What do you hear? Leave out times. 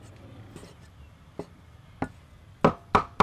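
Kitchen knife cutting on a thick round wooden chopping board.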